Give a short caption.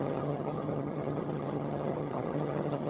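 Steady rolling and rattling of a heritage train carriage heard from an open window, wheels clicking over the rail joints.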